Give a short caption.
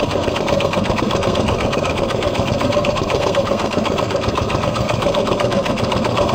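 Old single-cylinder marine engine running steadily with an even putt-putt-putt.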